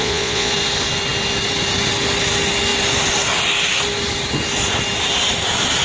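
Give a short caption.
Vacuum cleaner running steadily with a high whine, sucking through a homemade cyclone dust separator on a plastic bucket, with several short bursts of rushing noise.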